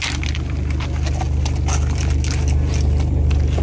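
Car engine idling steadily, a low even hum, with a few crunching steps on river pebbles near the start.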